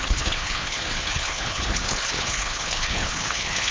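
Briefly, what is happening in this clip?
Marinated tandoori chicken pieces sizzling steadily as they fry in oil in an open non-stick pan. A few clattering knocks from handling the pan lid and tongs.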